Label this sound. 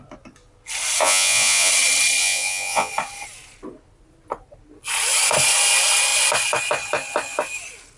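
electric screwdriver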